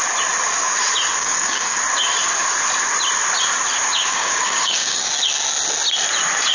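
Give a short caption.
Steady high-pitched drone of insects in the bush.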